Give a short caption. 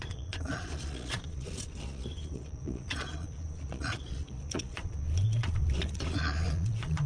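A metal pry bar clinks and knocks against engine parts in irregular sharp taps, with a few short scrapes, as the alternator is worked loose in its mount. A steady low rumble runs underneath.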